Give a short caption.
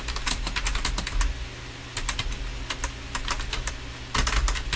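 Typing on a computer keyboard.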